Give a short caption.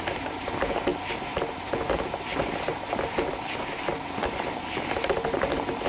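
Footsteps of someone walking on a paved path, a steady run of irregular quick scuffs and clicks with the rustle of carried gear.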